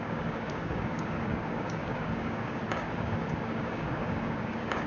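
Steady background hum and hiss, with two faint clicks about three and five seconds in as a small screw and screwdriver are handled.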